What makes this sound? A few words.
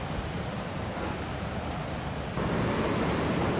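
floodwater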